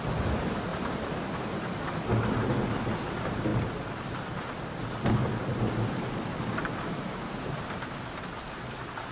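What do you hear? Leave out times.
Thunderstorm: steady heavy rain with thunder.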